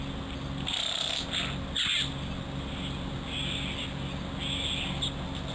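Young male satin bowerbird giving short, scratchy calls: a loud one about a second in, another about two seconds in, then two softer ones later.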